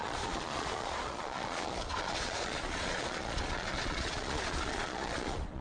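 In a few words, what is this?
skis on snow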